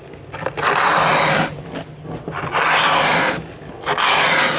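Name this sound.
frost scraping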